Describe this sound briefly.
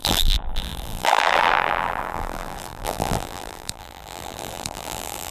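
Small firework rockets going off one after another.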